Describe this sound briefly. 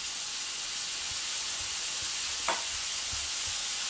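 Chunks of raw beef tenderloin sizzling in a hot electric wok alongside chicken and vegetables, the sizzle growing steadily louder as the meat sears.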